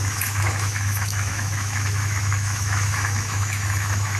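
Beef and spice paste frying in a karai with a faint sizzle and scattered soft crackles over a steady low hum, as handfuls of chopped cabbage are dropped onto it.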